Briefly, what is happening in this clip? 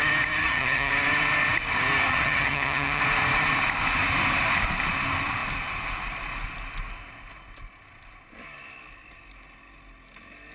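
KTM 250 SX two-stroke dirt bike engine under way, its pitch rising and falling as the throttle is opened and rolled off.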